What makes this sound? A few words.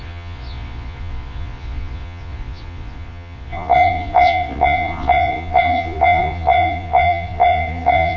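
crossing bell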